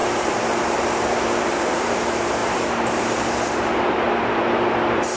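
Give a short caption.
Compressed-air paint spray gun hissing steadily as paint is sprayed, over a steady low hum.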